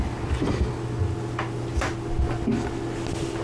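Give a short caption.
Footsteps on an RV floor with camera handling.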